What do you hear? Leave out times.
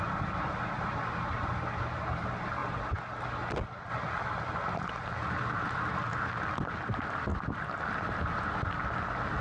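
Dishwasher running its wash cycle, heard from inside the tub through a phone's sealed waterproof case: a steady pump hum under the hiss of water spraying, with a few scattered knocks.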